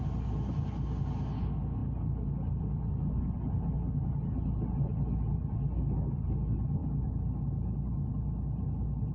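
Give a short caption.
Ferry's engines running with a steady low rumble.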